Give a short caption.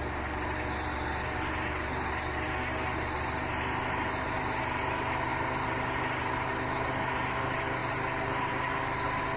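Auto rickshaw's small engine running steadily.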